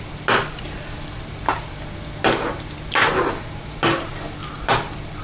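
Steel spoon scraping and knocking against a nonstick pan while thick ground masala paste is stirred into chicken liver pieces, about seven short strokes every second or so.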